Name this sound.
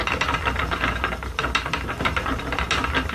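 spinning wheel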